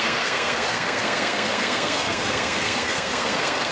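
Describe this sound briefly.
Double-stack intermodal well cars rolling past: a steady noise of steel wheels on rail.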